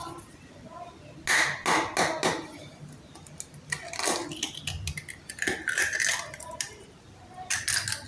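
An egg is tapped sharply about four times in quick succession to crack the shell. Crackling and rustling follow in short spells as the shell is pried open by hand and the egg drops into a glass bowl.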